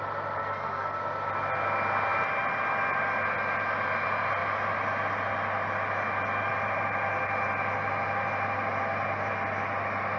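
John Deere combine harvesters and a tractor running at a distance while harvesting wheat: a steady mechanical whir with faint steady tones, a little louder from about one and a half seconds in.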